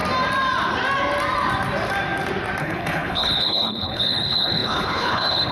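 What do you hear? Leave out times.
The sound of an indoor basketball game: indistinct voices echo around the gym, broken by short, high squeaks that all have the same pitch.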